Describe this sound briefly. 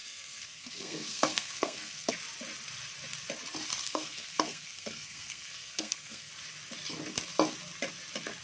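Ginger, onion and garlic sizzling steadily in hot oil in a stainless steel wok, while a metal spatula stirs them with repeated, irregular scrapes and clicks against the pan.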